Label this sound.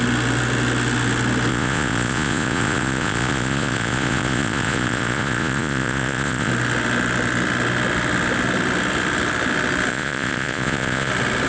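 tractor engine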